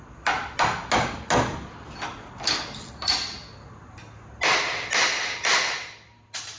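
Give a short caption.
Hammer striking steel in a run of about fifteen sharp blows, in uneven groups with short pauses, some leaving a brief metallic ring, while shaping steel hook eyes.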